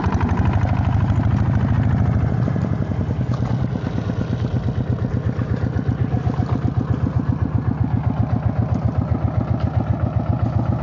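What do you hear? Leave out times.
Vikyno RV125-2 two-wheel hand tractor's single-cylinder diesel engine chugging steadily under load as it drives its cage wheels through flooded paddy mud.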